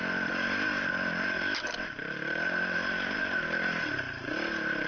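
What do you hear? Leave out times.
Dirt bike engine running under load, its revs rising and falling over and over as the throttle is opened and closed.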